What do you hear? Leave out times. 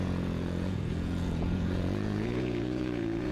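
YCF S147 flat-track bike's single-cylinder engine running under hard riding, its pitch rising and falling several times as the throttle is opened and closed through the turns, heard from on board.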